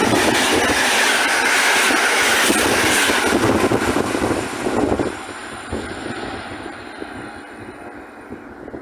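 The last coaches of an Intercity passenger train pass close by, their wheels clicking over the rail joints. About five seconds in the last coach goes by and the noise falls away, fading as the train draws off into the distance.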